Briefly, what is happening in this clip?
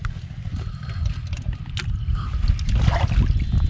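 Wet nylon net and plastic tarp being handled in shallow water, with water trickling and splashing and scattered clicks and rustles as hands pick through water-hyacinth debris. A constant low rumble runs underneath.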